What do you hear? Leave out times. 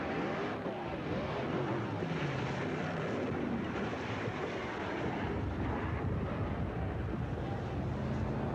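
Track sound of two nitro funny cars racing and crashing: a loud, continuous din of engine noise with crowd voices mixed in.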